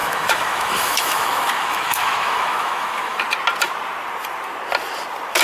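Sharp clicks and scrapes of a metal tool prying at the rim of a halogen auxiliary driving light's housing, with a louder cluster of clicks near the end as the lens unit comes loose. A steady hiss runs underneath.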